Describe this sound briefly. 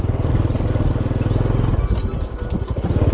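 Small step-through motorcycle engine running under throttle on a rough dirt trail.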